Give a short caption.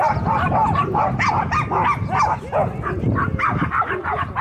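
Several dogs barking and yipping over one another in a busy, unbroken chorus while they play.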